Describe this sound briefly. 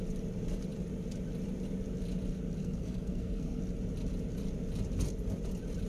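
Motor vehicle driving at a steady speed, heard from inside the cab: a continuous low engine drone with road noise.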